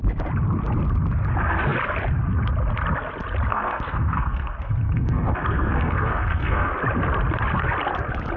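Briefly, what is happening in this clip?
Water churning and splashing around an action camera held by a snorkeler swimming hard against a strong rip current, with a heavy, uneven rumble of turbulence rising and falling with the strokes.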